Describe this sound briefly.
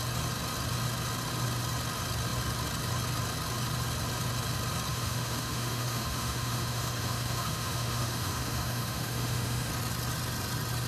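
Commercial 8-quart stand mixer running steadily at high speed, its whisk attachment whipping egg whites toward soft peaks: an even motor whir.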